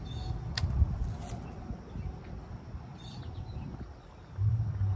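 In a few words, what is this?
bird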